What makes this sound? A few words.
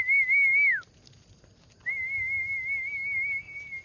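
whistling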